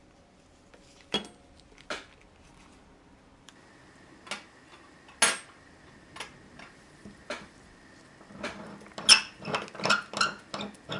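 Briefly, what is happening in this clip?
Small scattered clicks and metal clinks as a fluted 18K gold bezel is worked off a watch case in a bench bezel-removal tool.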